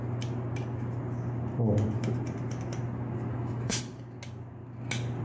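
Light clicks of small parts being handled on a Glock pistol slide, with two sharp clicks about three and a half and five seconds in, the first the loudest. A steady low hum runs underneath, and there is a brief vocal murmur about one and a half seconds in.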